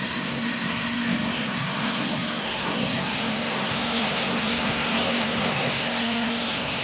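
Diesel pulling tractor at full power, dragging a weight sled down the pull track: a loud, steady engine note that holds its pitch throughout.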